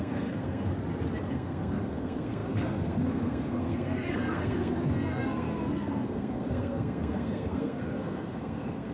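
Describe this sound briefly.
Busy city-street ambience: chatter from pedestrians walking by, over the low running noise of trams moving along the street beside them.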